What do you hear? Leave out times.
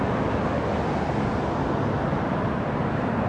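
City street traffic noise: a steady wash of passing cars, with engine tones rising and falling.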